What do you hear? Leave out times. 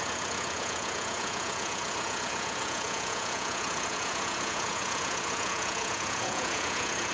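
Street traffic.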